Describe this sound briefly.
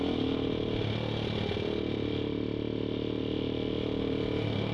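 Suzuki Satria FU 150's single-cylinder four-stroke engine running while under way. Its note holds steady.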